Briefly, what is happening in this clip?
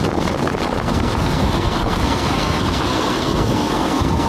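Wind rushing over the microphone while riding a snowboard downhill, mixed with the board sliding and scraping over the snow in a steady hiss.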